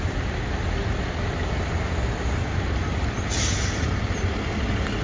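Heavy truck's engine idling with a steady low rumble, and a short hiss of released air a little past halfway, like an air-brake release.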